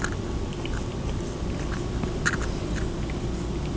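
A cat right up against the phone's microphone making small clicking mouth noises, scattered and faint over a low steady hum.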